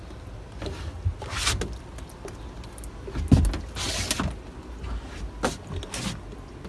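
White liquid wood sealer being poured from a container and splashing onto bare plywood boat decking, in several short splashing hisses, with a single thump a little before the middle.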